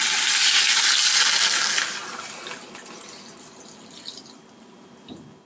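Water pouring into a stainless steel saucepan over raw chicken wing drumettes. It is loudest in the first two seconds, then trails off.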